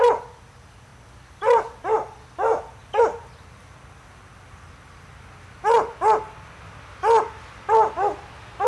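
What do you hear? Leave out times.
Dog barking loudly and repeatedly. A few longer barks come first.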